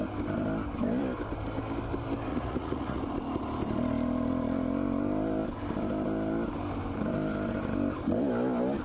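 Dirt bike engine under way on a trail, its pitch rising and falling again and again as the throttle is opened and closed, with quick on-off blips of the throttle near the end.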